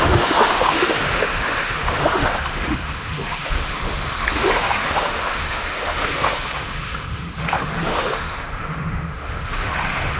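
Small waves washing in and out on a sand-and-pebble shoreline, swelling irregularly every second or two, over a low wind rumble on the microphone.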